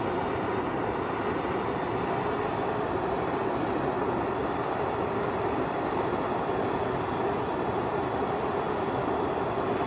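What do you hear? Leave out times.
Handheld gas torch lit and burning with a steady hissing rush of flame, which starts abruptly and holds even. The flame is played against a wooden stick coated with a homemade Starlite-type heat-shield paste.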